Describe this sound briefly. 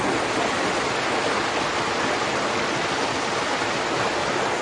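Steady rushing of flowing water in a wadi stream.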